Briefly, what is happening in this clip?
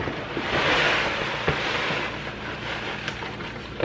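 Paper rice bag crinkling.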